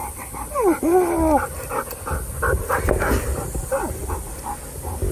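A Dutch Shepherd panting quickly and evenly, about four breaths a second, with a brief wavering whine about a second in. A single sharp knock is heard near the middle.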